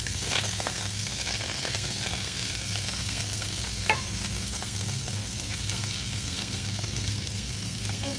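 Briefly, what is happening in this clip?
Salmon fillets sizzling steadily in melted butter in a frying pan.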